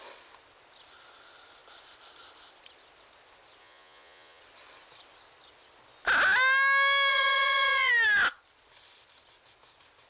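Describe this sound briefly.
Crickets and other insects trill steadily.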